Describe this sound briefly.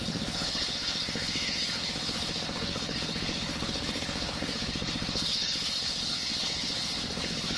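Engine-driven table circular saw ripping a coconut-wood plank. The engine runs steadily underneath, while the blade's high scream swells and eases several times as the wood is pushed through the cut.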